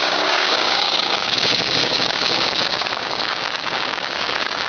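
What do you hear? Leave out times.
Wind and road noise rushing over the microphone of a camera mounted on a moving motorcycle.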